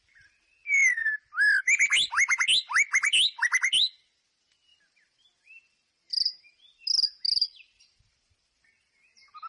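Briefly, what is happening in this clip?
White-rumped shama singing loud, varied phrases of rapid whistles and trills, separated by short pauses.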